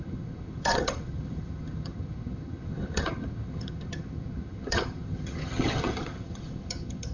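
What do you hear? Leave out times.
Small metal tool clicking and tapping against the steel spring, lever and frame of a 1920s Monroe mechanical calculator while a small spring is worked off its post. There are a handful of sharp clicks.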